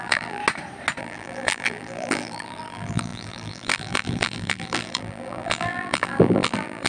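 A run of sharp metallic clicks and knocks at irregular intervals, a few in the first two seconds and more closely bunched in the second half, some ringing briefly: metal parts knocking together as the old handbrake cable end is worked off the brake shoe's parking-brake lever.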